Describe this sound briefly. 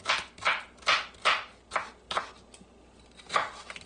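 Kitchen knife chopping bell pepper on a wooden cutting board.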